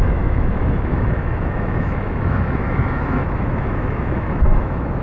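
Steady low rumble of a motorcycle on the move, wind and road noise on the microphone, with a brief thump about four and a half seconds in.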